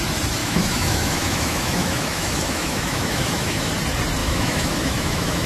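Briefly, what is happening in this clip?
Torrential rain falling steadily, a dense even hiss.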